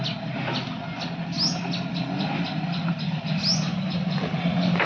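Birds chirping in short rising calls every second or two over the steady low hum of a small car's engine idling, with one sharp click near the end.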